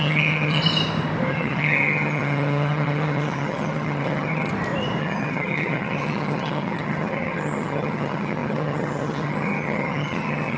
Risskov, Danmark - Birds singing in Mollerup Forrest
Birds singing in the forrest. Cars can be heard in the distance. It has just stopped raining, but it is still dripping a bit.
Recorded standing still using a parabolic microphone.
Risskov, Denmark, 19 June, ~14:00